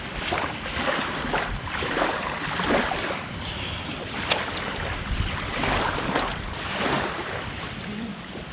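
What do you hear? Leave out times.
Seaside ambience: small waves washing on a sandy shore, with wind.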